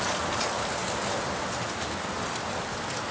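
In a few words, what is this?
leaves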